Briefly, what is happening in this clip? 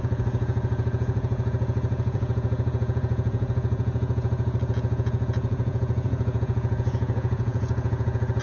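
Yamaha Grizzly 700 ATV's single-cylinder engine idling steadily.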